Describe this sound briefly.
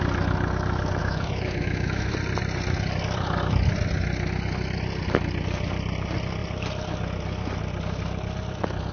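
Tractor engine running steadily while ploughing, its tone slowly sweeping up and down as the tractor moves; a few light clicks.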